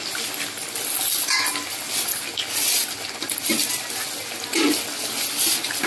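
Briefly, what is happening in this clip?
A spatula stirring chicken pieces through a watery masala in a metal kadhai: wet stirring.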